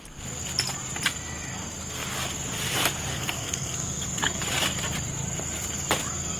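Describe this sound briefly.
Fresh bamboo shoots being handled and dropped into a woven basket: scattered knocks and rustles on dry leaf litter, over a thin, high, steady insect drone.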